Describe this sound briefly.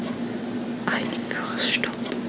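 Soft whispering.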